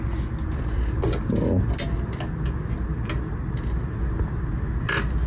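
Scattered small metallic clicks and taps of a screwdriver and fingers working on the needle clamp of a Consew 206RB1 industrial sewing machine while the needle is turned to align it; the sharpest click comes near the end.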